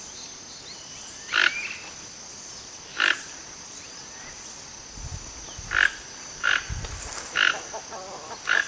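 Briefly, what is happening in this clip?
Toco toucan calling.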